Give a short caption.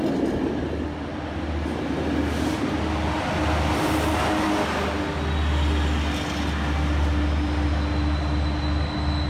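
A Metrolink commuter train arriving.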